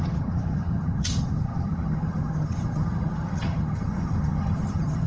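Steady low room hum, with two sharp clicks about two and a half seconds apart.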